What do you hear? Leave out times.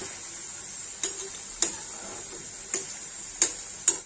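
Potato slices sizzling in hot oil in a steel kadai, with a steel slotted spoon scraping and clinking against the pan at irregular moments as the fried potatoes are turned and lifted out.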